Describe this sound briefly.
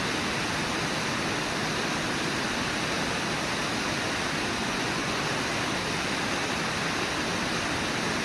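Steady rush of river water, an even hiss that does not change.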